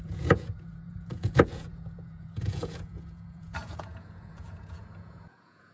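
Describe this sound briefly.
A kitchen knife chopping an onion on a wooden cutting board.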